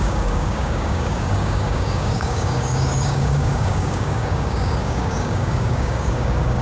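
Outdoor ambience: a steady low rumble with a few faint, short bird chirps a few seconds in.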